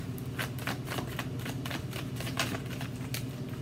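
Tarot deck being shuffled by hand: soft, irregular clicks and flicks of cards against each other, faint.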